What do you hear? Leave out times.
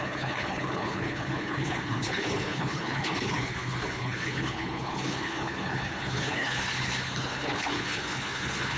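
Hitachi hydraulic excavator's diesel engine running steadily, its pitch rising and falling as the boom and bucket work. Water splashes as the bucket scoops from the canal and throws it over a steel bridge deck, with scattered sharp clanks.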